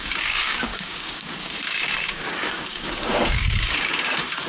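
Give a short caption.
Bicycle rear freehub ticking as the wheel turns freely without pedalling.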